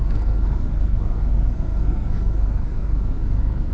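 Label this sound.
wind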